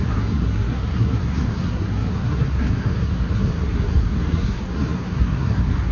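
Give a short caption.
Outdoor ambience: a steady low rumble.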